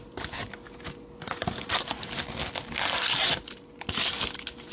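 Cellophane wrap crinkling and cardboard rustling as a trading-card blaster box is opened and its plastic-wrapped packs are pulled out. The crackling comes in irregular handfuls and is loudest about three seconds in.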